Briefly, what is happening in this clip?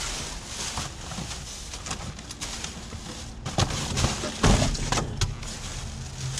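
Plastic trash bags crinkling and rustling as they are grabbed and shifted, with sharp knocks and scrapes of boxes and packaging among them.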